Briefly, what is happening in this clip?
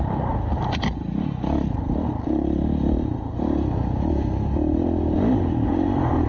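Off-road dirt bike engine under hard riding.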